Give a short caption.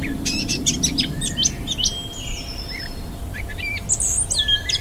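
Small garden songbirds chirping and singing, quick runs of varied high notes in two long phrases, over a steady low rumble.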